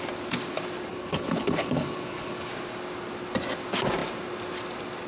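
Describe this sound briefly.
Plastic gallon glue jugs being set down and shuffled in a plywood bin, making scattered light knocks and clunks.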